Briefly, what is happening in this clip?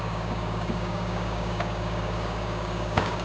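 A fire engine's diesel engine runs with a steady, unchanging drone.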